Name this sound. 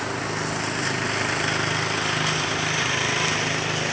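jet airliner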